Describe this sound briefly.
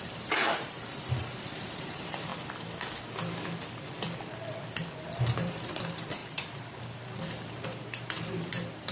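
Urad dal imarti sizzling as they fry in hot oil in a kadhai, a steady hiss. Several sharp clicks come from a wire skimmer tapping against the pan.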